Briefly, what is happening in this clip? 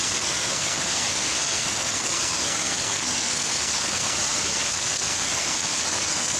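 Heavy rain pouring steadily, splashing on puddled concrete and wet ground.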